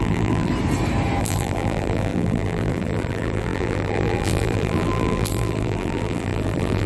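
CC 201 diesel-electric locomotive idling at the platform with a steady low rumble, a few faint clicks over it.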